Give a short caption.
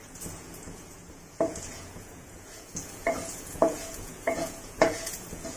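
Wooden spatula stirring cumin seeds in hot mustard oil in a non-stick kadhai.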